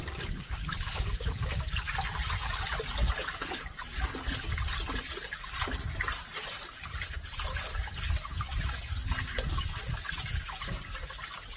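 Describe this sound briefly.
Running water pouring into a plastic basin, splashing as hands swish and rinse leafy greens.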